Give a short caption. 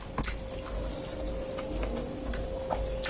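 A person chewing food close to the microphone, with wet mouth sounds and a few sharp clicks scattered through.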